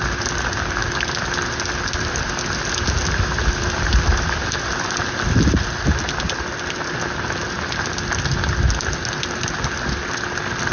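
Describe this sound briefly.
Rain falling steadily.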